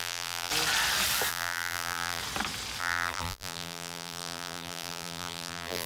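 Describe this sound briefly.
Onions frying in hot oil in a metal wok.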